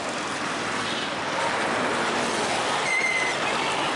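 Roadside street noise with small motorcycles riding past. About three seconds in there is a brief high-pitched tone.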